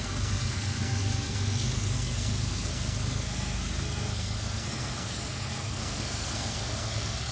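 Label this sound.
train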